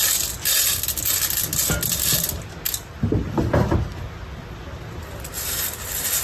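Dry cat kibble poured from a carton into a large stainless steel bowl: a rattling hiss of pellets hitting the metal for about three seconds, then quieter, scattered rattles as the bowl is handled. A short rising-and-falling cry is heard about three and a half seconds in.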